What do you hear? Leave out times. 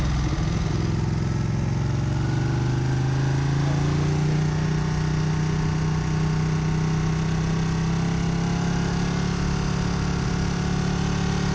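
Sport motorcycle engine under way with wind and road noise.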